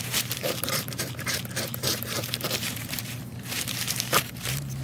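Ferro rod being scraped over a wad of tinder on crumpled paper to throw sparks: a series of short, rasping scrapes at an uneven pace, with some crinkling of the paper.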